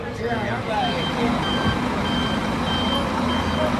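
Tour coach's reversing alarm, a high single-tone beep repeating at an even pace from about a second in, over the low, steady running of the coach's engine as it backs and turns.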